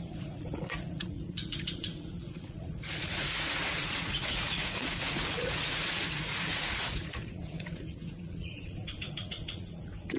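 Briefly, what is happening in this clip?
Insects chirring in a steady high-pitched chorus, with a few spells of louder rustling and a couple of sharp clicks from handling a plastic bag and bottle.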